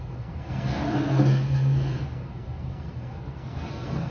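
A motor vehicle passing by outside: its engine sound swells to a peak about one and a half seconds in and fades away about a second later, over a low steady background hum.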